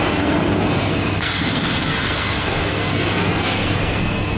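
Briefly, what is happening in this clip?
Electric arc welding on a stainless steel water-heater tank shell.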